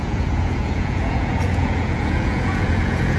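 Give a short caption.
Outdoor street ambience of traffic on a seafront road.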